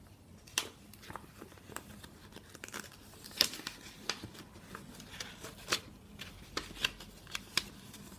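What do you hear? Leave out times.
Gloved hands handling a cardboard toy box and its paper contents: scattered quiet rustles, scrapes and light taps.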